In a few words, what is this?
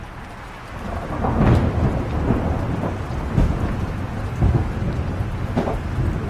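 thunderstorm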